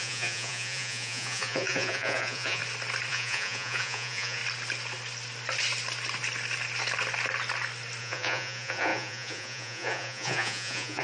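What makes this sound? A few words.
water tap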